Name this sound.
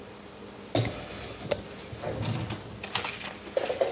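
handling noise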